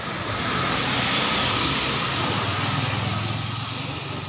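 Small motorcycle engine running close by with a steady hum. It grows louder about a second in, then slowly fades as the bike goes past.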